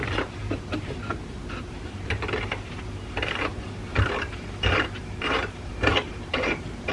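Metal valve parts and a hand tool being worked on a workbench: a string of short, irregular scrapes and clicks as a disassembled hydraulic control valve's gritty spool is handled.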